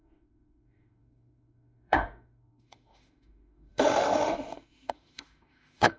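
Handling noise from a camera being moved and set down on a table: a sharp knock, a short scraping rustle, a couple of light clicks, then a second sharp knock near the end as it comes to rest.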